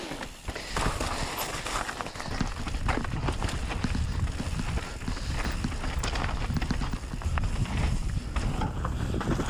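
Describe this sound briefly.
Mountain bike ride recorded on an action camera: wind buffeting the microphone, with tyres on dirt and the bike rattling over bumps in many short knocks.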